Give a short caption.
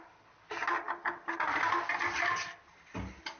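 Plastic plumbing parts of a toilet outlet fitting clicking and clattering as they are handled and fitted.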